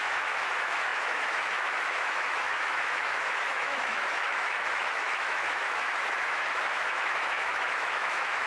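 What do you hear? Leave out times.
A large audience applauding, dense and steady for the whole stretch.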